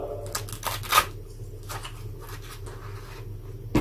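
A doll's baby shoes being pulled off. There is a cluster of quick, sharp handling sounds in the first second or so, then quieter fumbling and a single click near the end.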